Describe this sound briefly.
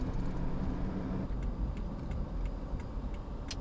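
Toyota Corolla Altis driving, heard from inside the cabin: a steady low rumble of engine and road noise.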